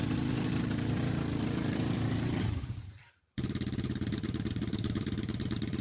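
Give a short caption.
1981 Suzuki GS450S's air-cooled parallel-twin engine running steadily at idle.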